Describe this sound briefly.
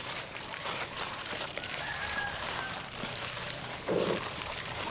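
Hands kneading and squeezing crumbly white flour dough in a steel bowl, one hand in a plastic bag used as a glove: the plastic crinkles and the dough rubs and squishes against the metal, with scattered small clicks.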